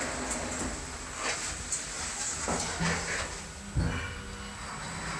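Otis elevator car doors sliding shut, with faint rumbling and light knocks, a short low hum, then a dull thud as they close, about three-quarters of the way through.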